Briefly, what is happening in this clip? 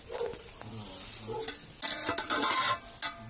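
Metal ladle stirring beef curry in an aluminium cooking pot, with many sharp clinks and scrapes against the pot and a couple of spells of hissing from the hot pot.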